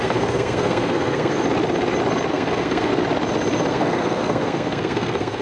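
Mi-35 attack helicopter flying close past, with dense rotor and turbine noise that fades away near the end.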